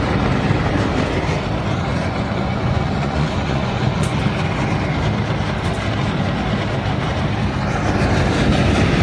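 Imasu centrifugal bathroom exhaust fan running, a steady whir of motor and moving air, getting louder in the last few seconds as the sound comes from right at the open fan housing.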